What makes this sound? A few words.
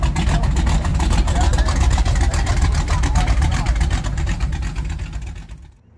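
car engine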